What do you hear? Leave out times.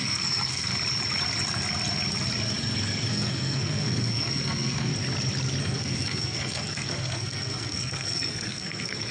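Water running and trickling steadily into an outdoor cement fish pond as it is topped up. A thin, steady high-pitched tone runs along with it.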